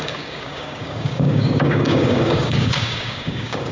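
Handling noise on a handheld microphone: low rumbling bumps with a couple of sharp knocks in the middle, as the microphone is moved and passed between speakers.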